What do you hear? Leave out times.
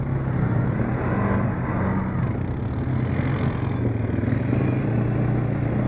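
ATV engine running as the quad rides along a gravel trail.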